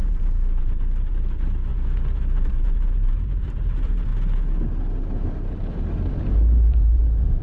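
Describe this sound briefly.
Heavy rain on a car's windscreen, heard from inside the car as a steady hiss, over the low, steady rumble of the car's engine running while the car stands still.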